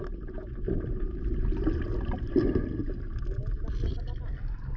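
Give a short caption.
Underwater sound picked up by a submerged camera: a steady muffled rush of water, scattered with small clicks and knocks.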